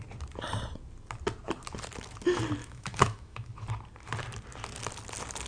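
Plastic wrap sealed over a paper broth cup being picked at with long fingernails, then crinkled and torn back. The sound is a run of irregular crinkles and small clicks, with the sharpest snap about two and a half seconds in.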